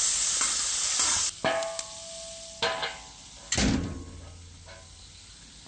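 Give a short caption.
Chopped onions sizzling as they fry on a hot iron griddle pan over a wood fire, with a metal spatula scraping and tapping now and then as they are stirred.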